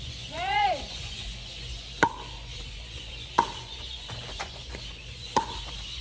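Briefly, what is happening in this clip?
A pickleball rally.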